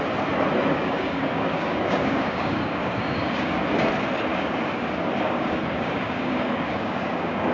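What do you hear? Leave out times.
A freight train of cylindrical tank wagons rolling along the yard tracks, a steady rumble of wheels on rail with a few faint clicks.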